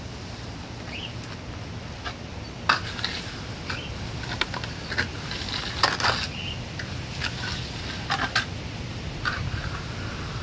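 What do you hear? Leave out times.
Flat steel hand trowel smoothing wet cement in a small slab: a scattering of short scrapes and light taps of the blade on the surface, over a steady low background hum.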